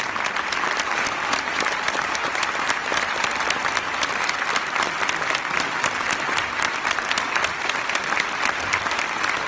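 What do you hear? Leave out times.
Audience applauding steadily: a dense, unbroken patter of many hands clapping.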